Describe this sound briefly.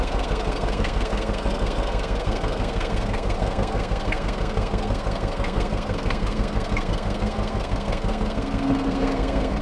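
John Deere AR tractor's two-cylinder engine running with a steady, even popping beat.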